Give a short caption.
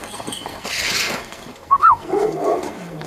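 Large Turkish shepherd dog making brief vocal sounds.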